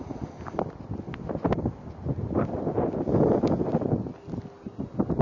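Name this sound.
wind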